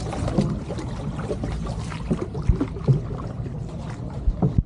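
Water sloshing and splashing as a small wooden boat is paddled with a long oar, with a few short knocks along the way.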